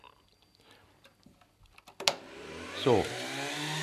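A switch clicks about two seconds in and the FuG 16's umformer, a rotary motor generator that makes the high voltage for the valves, starts up: a whine that rises in pitch as it spins up, then settles into a steady hum.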